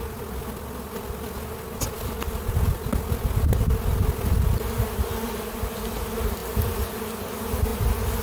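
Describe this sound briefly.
Honeybees buzzing steadily around an open Langstroth hive.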